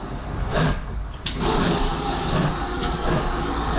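South Devon Railway steam locomotive working, with a steady hiss of steam broken by repeated short exhaust chuffs.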